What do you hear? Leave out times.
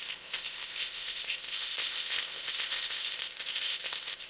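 A plastic sweet wrapper, a crisp packet, crisps and foil crumpled and crushed by hand in a dense run of crinkling crackles that imitate a crackling fire.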